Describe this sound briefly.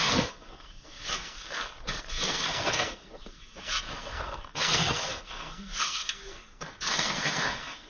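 Chickens clucking, among a series of short rasping noises that come one after another.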